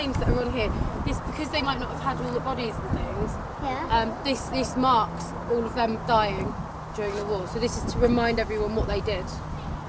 Efford Walk Two: Reading from the memorial - Reading from the memorial